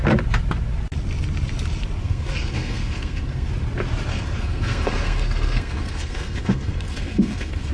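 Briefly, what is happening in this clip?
Steady low rumble heard from inside a moving passenger vehicle's cabin.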